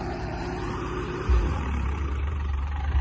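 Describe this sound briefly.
Tractor engine running steadily.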